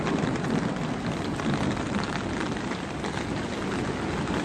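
Steady rushing noise of heavy rain and muddy floodwater flowing through a street.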